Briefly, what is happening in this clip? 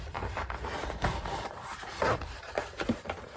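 Hands opening a thin cardboard box: light rubbing and rustling of the card.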